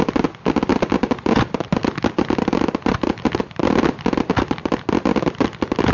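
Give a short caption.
Professional display fireworks in a closing barrage.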